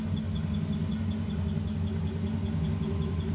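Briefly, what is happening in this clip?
Ford 347 cubic inch V8, a bored and stroked 302 block, idling steadily.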